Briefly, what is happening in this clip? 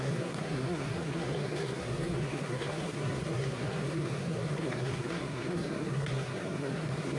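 Sweet potato slices sizzling and bubbling in hot oil in a wok, turned now and then by a metal slotted spoon that clicks against the pan, with a steady low hum underneath.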